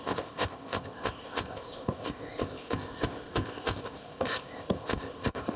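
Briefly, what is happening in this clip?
Cleaver chopping garlic cloves on a wooden cutting board.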